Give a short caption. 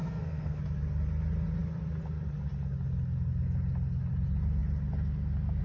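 Lifted Jeep Wrangler TJ engine running at low revs as it crawls over rocks and ruts, the pitch wandering up and down as the throttle is worked.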